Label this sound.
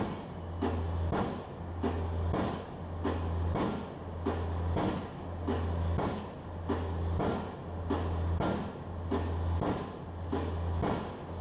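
pile driver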